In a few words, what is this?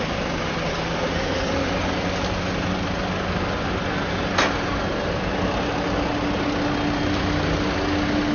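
jet engine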